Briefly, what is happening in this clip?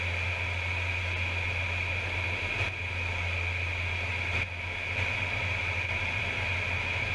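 Air Tractor 402B's Pratt & Whitney PT6 turboprop engine and propeller heard from inside the cockpit in flight: a steady deep propeller drone with a constant high turbine whine above it.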